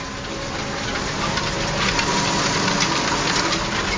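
Tractor engine running under load and picking up speed, heard inside the cab, as it pulls a disc harrow working through stubble; the engine sound rises over the first second or two and then holds steady, with a rattle from the harrow.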